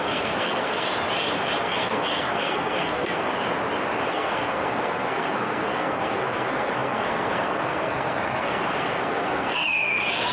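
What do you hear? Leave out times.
Andean cock-of-the-rock calling at its lek.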